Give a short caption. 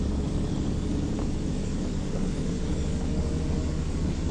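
Steady engine drone and road noise heard from inside the cab of a large vehicle driving at speed.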